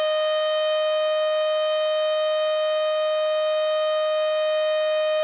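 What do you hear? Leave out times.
Federal Signal Model 7B outdoor warning siren running at full speed on its annual test, sounding one loud, steady tone with no rise or fall in pitch, only slight swells in loudness.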